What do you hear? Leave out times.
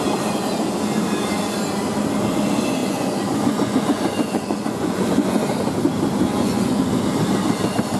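An intermodal freight train's container well cars rolling past close by: a steady rumble of steel wheels on rail with rapid clattering knocks and a faint high squeal.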